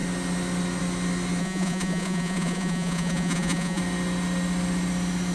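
A machine-shop machine running steadily, its motor giving a constant hum with steady whining tones above it.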